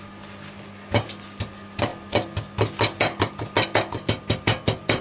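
A metal fork repeatedly stabbing a raw chicken breast, its tines tapping through the meat onto a wooden cutting board. The taps come faster from about one and a half seconds in, about three or four a second, to tenderize the meat. A single metallic clink sounds at the very start.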